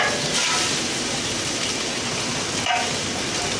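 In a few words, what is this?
griddle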